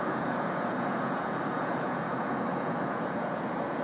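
Steady airliner cabin noise, the even hum and rush of engines and airflow heard inside an aircraft lavatory, with no distinct events.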